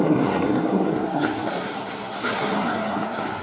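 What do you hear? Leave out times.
Jet noise from a General Dynamics F-111's twin afterburning turbofans as the jet passes on full afterburner.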